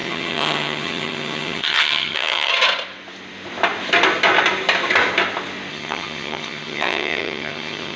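Metal ladle clinking and scraping against a frying pan as rice is stirred and tossed, in short bursts of clicks, with one sharp metal clank about one and a half seconds in. A steady low hum runs underneath.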